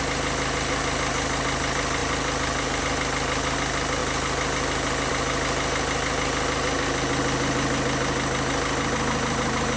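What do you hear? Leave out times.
1.6 HDi diesel engine idling steadily while it runs on fuel drawn from a plastic bottle through hoses during an injection-system cleaning.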